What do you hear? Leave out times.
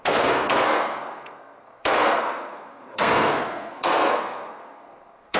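AR-style rifle fired repeatedly.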